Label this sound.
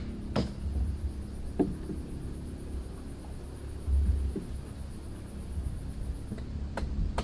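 knocks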